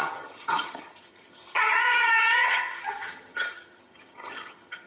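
Puppies whining and yipping as they play and tussle. The loudest is a wavering whine lasting nearly a second, about one and a half seconds in, with shorter cries before and after.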